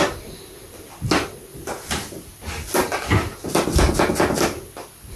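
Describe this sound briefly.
Inflated rubber balloon dabbed and pressed onto a stretched canvas wet with acrylic paint.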